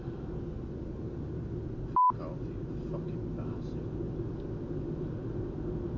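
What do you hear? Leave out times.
Low rumble of a car running, growing steadily louder.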